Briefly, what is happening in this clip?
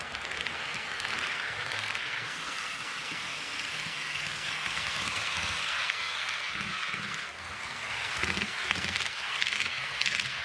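HO scale model freight train rolling along the track: a steady rolling hiss of small metal wheels on the rails, with scattered clicks and a faint low hum.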